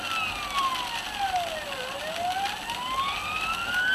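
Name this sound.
siren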